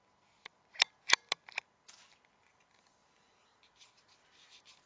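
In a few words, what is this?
rifle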